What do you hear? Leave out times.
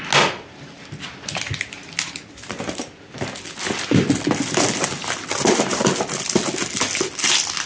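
Paper and cardboard packaging of a loose-leaf tea box crinkling, rustling and tearing as it is opened by hand, in irregular bursts of short crackles.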